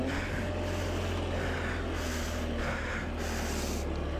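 Small Chinese scooter engine running under throttle while being ridden over snow, with a hiss that swells and fades about once a second over the engine drone.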